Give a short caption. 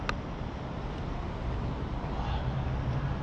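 Wind and road noise on an action camera's microphone while riding a bicycle through city traffic: a steady low rumble with a few brief, sharp higher sounds over it.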